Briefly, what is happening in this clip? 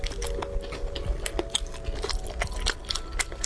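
Close-miked biting and chewing of a cola-glazed chicken wing: a quick, irregular run of sharp clicks and wet smacks.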